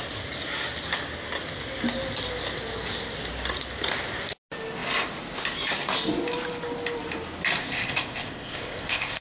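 Plastic wheels of a small kids' scooter rolling over a polished stone floor: a steady hiss with a low rumble in two stretches, and scattered light clicks and rattles from the scooter.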